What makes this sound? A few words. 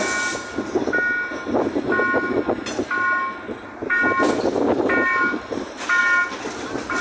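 level crossing signal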